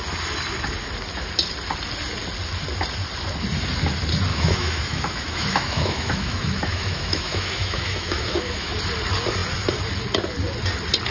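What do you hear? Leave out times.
Mashed roasted eggplant frying in oil in a large metal kadhai, sizzling steadily while a metal spatula stirs and mashes it, with scattered clicks and scrapes against the pan.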